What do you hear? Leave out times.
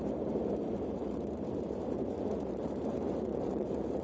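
Kawasaki KLX125's single-cylinder four-stroke engine running steadily as the trail bike rides along a gravel track, mixed with rough noise from the tyres on gravel.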